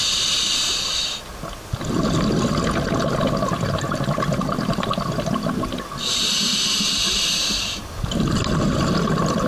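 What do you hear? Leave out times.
Scuba diver breathing through a regulator underwater.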